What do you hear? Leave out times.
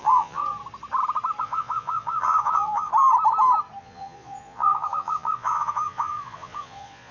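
Zebra doves (perkutut) singing, several birds answering one another.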